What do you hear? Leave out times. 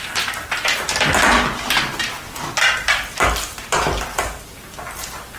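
Wooden spatula scraping and scooping ground sausage meat in a stainless steel bowl, with irregular knocks and clinks against the metal and the rustle of a cloth piping bag being handled.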